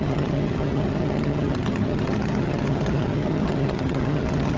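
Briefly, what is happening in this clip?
2022 Ski-Doo Mach Z snowmobile, its 900 ACE Turbo R engine fitted with an aftermarket ECU tune and downpipe, running at high speed under power. The engine note holds a steady pitch throughout, over a dense low rumble from the track and snow.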